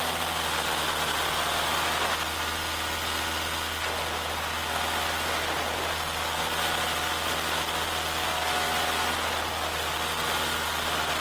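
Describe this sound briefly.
Small aircraft engine running steadily in flight.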